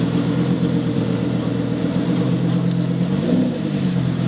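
Lamborghini supercar engine running at low speed as the car rolls away, with one short throttle blip that rises and falls in pitch about three and a half seconds in.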